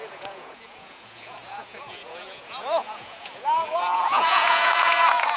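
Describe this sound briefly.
Voices of a group of people.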